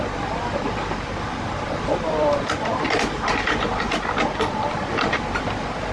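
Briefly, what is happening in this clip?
Badminton string being woven by hand through a racket on a stringing machine, with scattered sharp clicks and ticks of string against string, frame and metal clamps.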